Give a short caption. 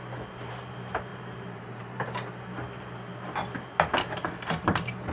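Bristle hand brush sweeping padauk sawdust across a smooth work surface.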